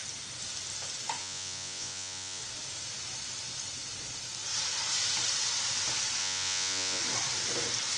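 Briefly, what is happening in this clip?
Mustard-seed spice paste frying in hot mustard oil in a pan.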